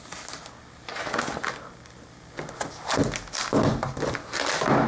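Handling noise as a plastic remote and a ring-bound manual are moved about: faint handling sounds at first, then a cluster of sharp knocks and clicks about three seconds in and another near the end.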